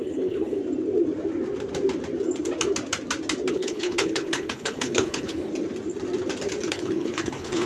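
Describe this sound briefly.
Flock of Banarasi domestic pigeons cooing continuously, many birds overlapping into a steady low chorus.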